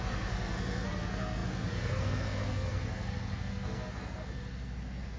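Harley-Davidson touring motorcycle's V-twin engine running at low revs as the bike rolls slowly toward the microphone, with a brief rise in revs about one and a half seconds in.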